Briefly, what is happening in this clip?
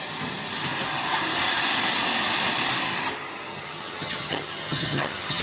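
Miele C3 canister vacuum cleaner running steadily.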